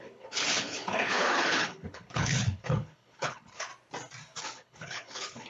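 A small cardboard hockey card box being torn open by hand: a loud scraping rip of cardboard about a second in, then a string of short rustles and taps as the flaps are pulled apart.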